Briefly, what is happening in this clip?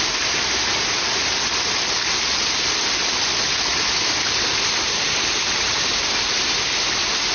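A small waterfall falling in thin streams over rock ledges and splashing into a shallow rock pool: a steady, even rush of water, brightest in the high range.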